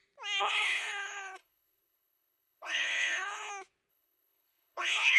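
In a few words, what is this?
cat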